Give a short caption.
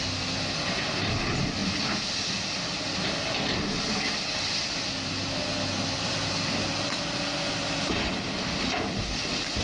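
Sany SY215C hydraulic excavator running hard with its bucket breaking and dragging concrete from a wall, a steady engine-and-hydraulics noise broken by frequent knocks and crashes of falling rubble.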